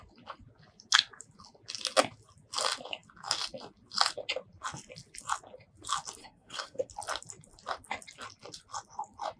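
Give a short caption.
Close-miked chewing of hand-fed mouthfuls of rice with spicy tomato fish paste curry: rapid, wet mouth clicks and smacks that come in quick runs.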